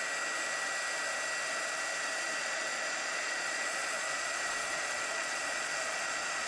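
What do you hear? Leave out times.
Craft heat gun blowing steadily, a fan rush with a steady high whine, as it heats embossing powder on a stamped card to melt it.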